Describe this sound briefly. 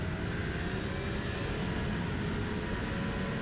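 Snowmobile engine running steadily at trail speed, its pitch wavering gently up and down, over a heavy low rumble.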